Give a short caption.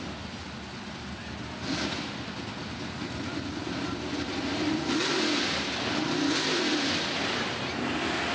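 Pickup truck's engine revving in short blips at a mud bog start line.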